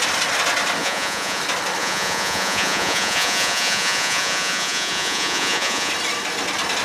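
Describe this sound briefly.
SP 07 tractor-drawn rosehip harvester working through rosehip bushes: a steady, dense mechanical clatter and rattle as stems feed through its picking mechanism, with the tractor's engine running underneath.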